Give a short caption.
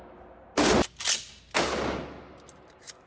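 A string of 12-gauge shotgun shots firing 3-inch slugs, each a sharp blast with a long echoing tail in an indoor range.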